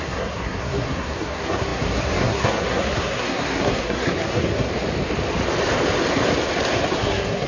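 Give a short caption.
Ocean surf.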